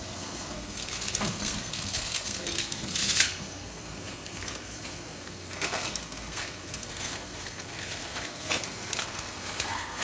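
Dry spaghetti snapping in half, a crackle of breaking strands with one sharp loud snap about three and a half seconds in, then the plastic spaghetti bag crinkling in bursts. A steady hiss from the boiling pot and frying meat runs underneath.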